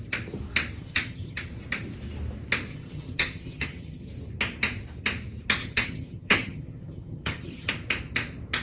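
Chalk tapping and scratching on a chalkboard as words are written: an irregular run of short, sharp strokes, about two to three a second, over a low room hum.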